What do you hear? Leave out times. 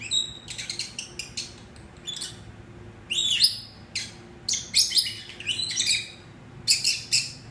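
Peach-faced lovebirds chirping.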